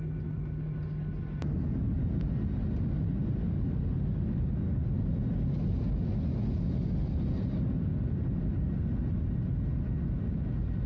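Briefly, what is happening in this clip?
Cabin noise of a SpiceJet Boeing 737 on its takeoff.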